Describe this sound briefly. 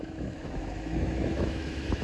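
Road vehicles driving over a railway level crossing just after the barrier has lifted.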